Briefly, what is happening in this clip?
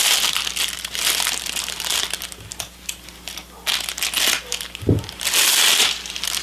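Crinkly packaging rustling in several bursts as a purse is handled.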